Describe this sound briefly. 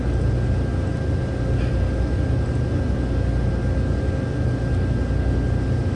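Steady low hum of the 1997 Chevrolet pickup's Vortec 5.7 V8 idling, with a faint constant whine above it.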